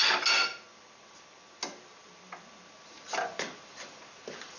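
Metal clanking on a 1K62 lathe as its tailstock is handled: three loud clanks in the first half second, then a few scattered light clicks and knocks.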